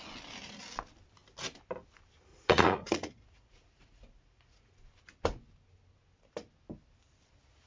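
Fiberglass insulation batts being cut and handled on a plywood floor: rustling at first, then scattered knocks and scrapes. The loudest sound is a rough rustle of about half a second, two and a half seconds in.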